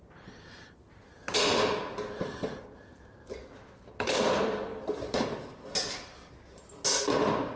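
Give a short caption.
Aviation snips cutting through thin painted sheet-metal roofing trim.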